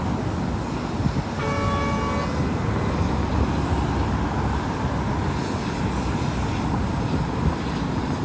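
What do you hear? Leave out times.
Traffic on a multi-lane road: vehicles passing close by.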